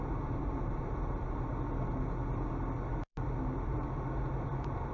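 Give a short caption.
A car's engine and tyre noise, heard from inside the cabin, as it drives steadily along a rough dirt track.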